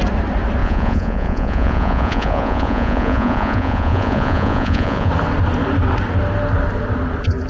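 City street traffic at night: a steady low rumble of passing cars, with indistinct voices mixed in.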